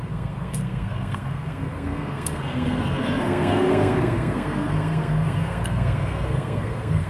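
Road traffic outside: a steady low engine rumble, with one vehicle passing louder about three and a half seconds in, its engine note rising and then falling. A few faint clicks sound over it.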